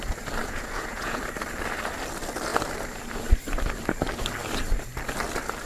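Steel hardtail mountain bike rolling along rocky dirt singletrack: the tyres hiss steadily over dirt and leaf litter, with a few sharp knocks in the second half as it hits rocks.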